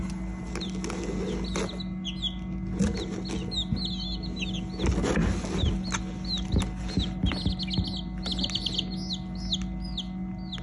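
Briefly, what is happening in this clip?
Baby chicks peeping non-stop, many short high cheeps overlapping one another.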